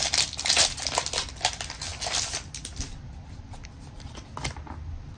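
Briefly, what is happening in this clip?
Trading card booster pack wrapper crinkling and tearing open.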